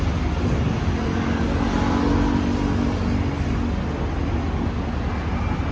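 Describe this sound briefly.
Road traffic at an intersection: motor scooters and cars passing.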